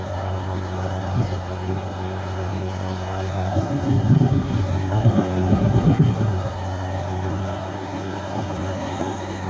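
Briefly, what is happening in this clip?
Diesel engine of a Hitachi wheeled excavator running steadily while it digs and loads sand.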